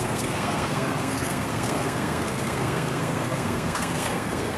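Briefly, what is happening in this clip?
Busy street ambience: steady traffic noise with a low engine hum running underneath.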